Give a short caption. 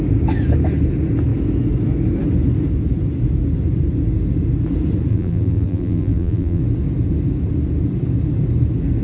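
Steady low rumble of cabin noise inside a Boeing 737 MAX 9 in flight on its descent, the sound of its engines and the air rushing past the fuselage.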